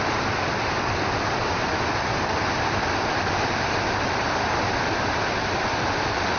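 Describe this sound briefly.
Steady rush of falling water from a waterfall, an even hiss with no pauses.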